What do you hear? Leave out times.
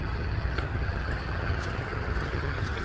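Wind rumbling on the camera's microphone over a steady high hiss of outdoor background noise.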